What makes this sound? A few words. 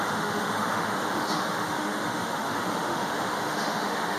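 engine rumble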